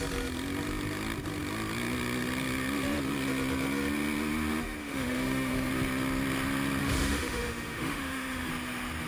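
250cc racing quad bike's engine running hard at a steady pitch, heard from on board, with the revs dipping briefly about four and a half seconds in and again about six and a half seconds in as the throttle is eased.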